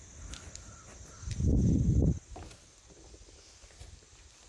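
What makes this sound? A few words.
footsteps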